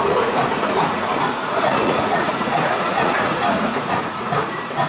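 GWR No. 813, a small 0-6-0 saddle-tank steam locomotive, rolling slowly past with its coach. There is a steady hiss of steam and irregular clicks and knocks of wheels on the rails.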